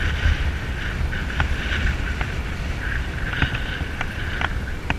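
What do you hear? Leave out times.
Mountain bike rolling along asphalt. Tyre and drivetrain hiss swells and fades, with a few sharp rattling clicks from the bike and a low wind rumble on the microphone.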